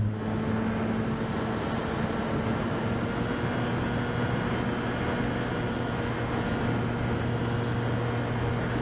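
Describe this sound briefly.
Onboard sound of a Finwing Sabre RC plane in flight: its electric motor and propeller hum steadily over rushing airflow.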